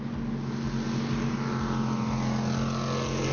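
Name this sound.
jet boat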